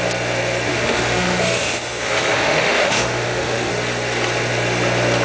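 Small electric lathe for shaping tagua nut (vegetable ivory) slices, running with a steady motor hum under a dense grinding hiss. The hiss swells for a second or so about one and a half seconds in.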